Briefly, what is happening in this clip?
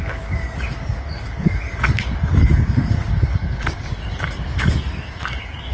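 Footsteps on a woodland floor of bare earth and twigs.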